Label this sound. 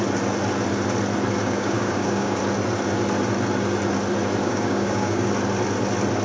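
washing machine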